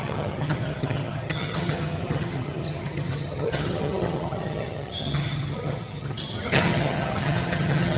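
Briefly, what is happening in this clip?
Volleyballs being struck and passed during a warm-up drill: repeated irregular slaps of hands and forearms on the ball, echoing in a large gym hall, with players talking and calling out throughout.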